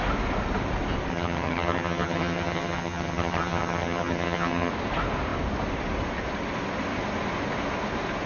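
Steady mechanical rumble and clatter of machinery, with a few faint clicks along the way, changing suddenly just before the end.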